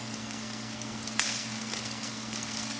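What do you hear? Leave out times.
Hands working plastic zip ties and wiring on the back of a headlight housing: scattered light clicks and rustles.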